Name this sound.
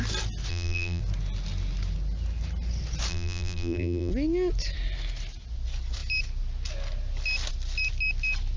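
pinpointer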